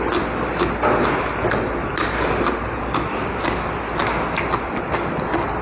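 Mouth sounds of someone chewing crisp raw green papaya: irregular crunchy clicks, one or two a second.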